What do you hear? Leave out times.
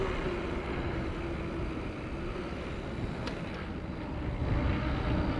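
Mountain bike rolling downhill on a trail.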